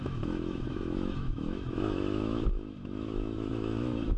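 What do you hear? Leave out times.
WPB 160R pit bike's single-cylinder four-stroke engine revving hard and easing off again and again, pitch rising and falling, with brief drops in level as the throttle is shut, while the chassis clatters and rattles over the bumpy dirt track.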